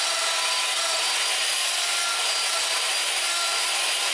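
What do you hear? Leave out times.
Router on a lathe bat duplicator running continuously as it cuts into a wooden bat blank, rough-carving it to shape: a steady high whine over the hiss of wood being chipped away, its pitch wavering slightly as the cut loads the motor.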